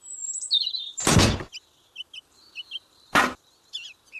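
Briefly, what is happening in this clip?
Small toy pieces knocking as they are set down onto a miniature tractor trailer.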